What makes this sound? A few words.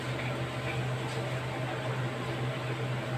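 cookware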